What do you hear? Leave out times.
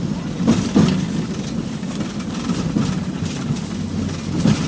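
A tram running, heard from inside the car.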